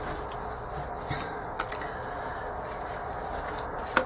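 Steady low hiss with a few soft clicks about one and a half seconds in, as tarot cards are handled and laid down on a cloth.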